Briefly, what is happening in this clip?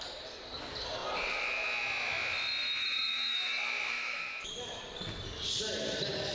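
Basketball bouncing on a hardwood gym floor during a game, with players' and spectators' voices echoing around the hall.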